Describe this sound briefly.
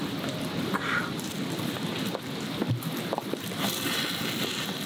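Wood campfire crackling, with sharp pops over a steady hiss.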